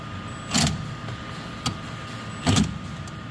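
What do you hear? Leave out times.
Hand tools working on metal at a Thermo King condenser fan motor mount.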